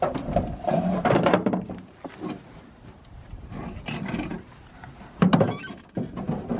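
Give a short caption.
Scraping, knocking and squeaking of a plastic storage tote and a long-handled wash brush being shifted and stowed in a pickup's bed.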